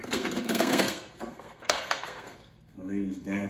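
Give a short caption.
Tarot deck being shuffled by hand.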